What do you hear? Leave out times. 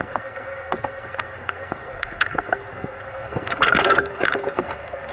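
Scattered clicks and knocks of the key being worked into a 2013 Chrysler Town & Country's ignition.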